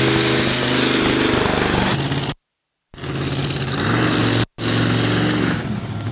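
Monster truck engine running as the truck drives, a steady low drone that rises a little in pitch about three and a half seconds in. The sound cuts out to silence twice: for about half a second near the middle, and for a moment about two seconds later.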